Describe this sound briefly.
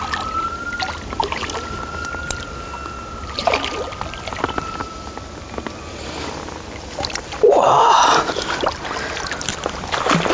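Water splashing and sloshing as a hooked carp thrashes at the surface while being brought in.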